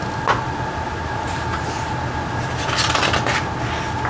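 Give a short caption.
Picture-book pages being handled.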